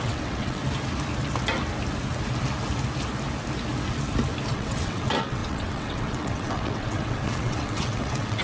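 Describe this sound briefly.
Marinated lamb slices deep-frying in a wok of hot oil, a steady bubbling sizzle over a low steady hum.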